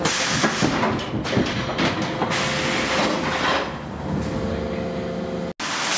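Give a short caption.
Sawmill machinery running: a log carriage and headrig band saw make a loud, steady mechanical clatter and hiss, with occasional clunks.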